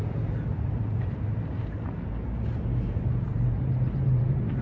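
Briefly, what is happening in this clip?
Steady low rumble of city road traffic, swelling slightly now and then.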